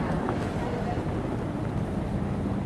R. da Sé, Angra do Heroísmo, Portugal - Rua da Sé
A small soundwalk on a normal summer day on the busiest street in the city. Recorded with Zoom Hn4 Pro.
Açores, Portugal